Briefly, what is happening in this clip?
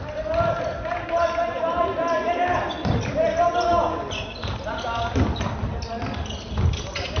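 A futsal ball being kicked and bouncing on a wooden sports-hall floor.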